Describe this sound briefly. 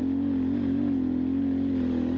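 A 2016 KTM 350 XCF-W's single-cylinder four-stroke engine, fitted with a full Akrapovic exhaust, running loud and steady under throttle on the trail.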